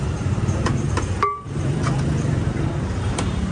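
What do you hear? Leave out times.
Busy street ambience.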